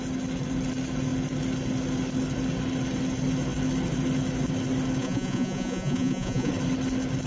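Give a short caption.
Flux-cored arc welding (FCAW) with CO2 shielding gas on a vertical 3G joint: a steady sizzling arc.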